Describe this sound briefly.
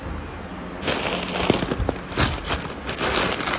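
Thin plastic bag crinkling and rustling as it is handled and opened, with many small crackles.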